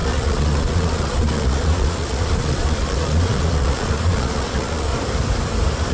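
Many honey bees buzzing steadily around an open hive and a frame of brood comb crowded with bees, with an unsteady low rumble underneath.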